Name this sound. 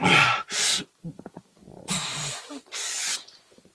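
breathing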